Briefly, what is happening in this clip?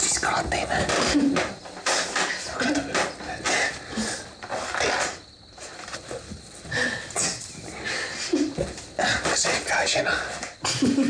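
Speech: a conversation, with short pauses between lines.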